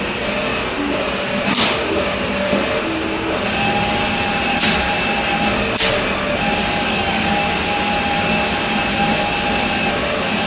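Cordless drill running steadily, driving a windshield cut-out winch that winds in cutting string through the urethane bead; its whine steps up in pitch about four seconds in. Three sharp clicks sound over it.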